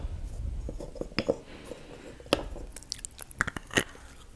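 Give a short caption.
A person biting and chewing white slate bars close up to a clip-on microphone.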